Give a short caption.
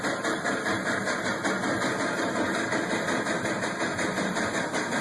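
Citroën C1 engine with a de-cat exhaust manifold, heard from inside the car under hard acceleration. The note climbs slowly as the car gathers speed, with a steady rhythmic throb.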